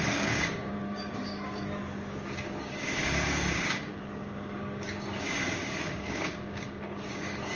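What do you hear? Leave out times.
Brother industrial sewing machine stitching in short runs over a steady motor hum.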